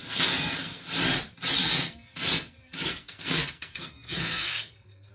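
Cordless drill spinning a 35 mm hinge boring bit into a cabinet door, cutting the cup recess for a concealed hinge in a series of short trigger bursts.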